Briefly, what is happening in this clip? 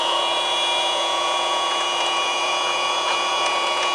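Mini handheld USB vacuum cleaner's motor spinning up.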